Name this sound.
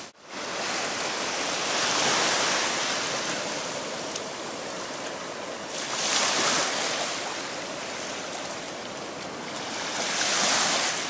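ocean waves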